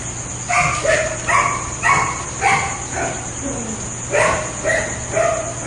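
A dog barking about ten times in a quick run, roughly two barks a second, over a steady high chirring of insects.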